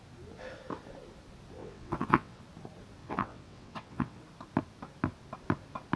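A run of sharp light taps, a few a second, from a tennis player on the hard court close to the microphone, after a few louder knocks in the middle.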